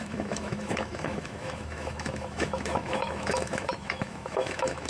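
Hanging steel chain clinking and rattling in irregular light taps, with short metallic rings, as an electrical cord is fed past it and up through a hole in the wood; the clinks come thickest in the second half.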